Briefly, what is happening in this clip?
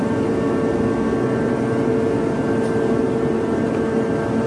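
Steady mechanical drone with a constant hum from a coal mine's man-riding chairlift, its haulage rope running over the pulleys.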